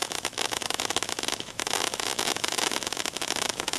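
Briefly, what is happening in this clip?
Phantom Mask Fusion firework fountain burning: a steady rushing spray of sparks.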